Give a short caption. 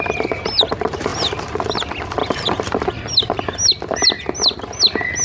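Chicks and ducklings peeping.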